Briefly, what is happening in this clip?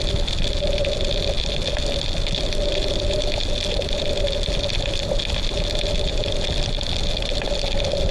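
Underwater ambience picked up through a GoPro camera's waterproof housing: a steady hiss with a constant hum, dotted with many faint crackling clicks.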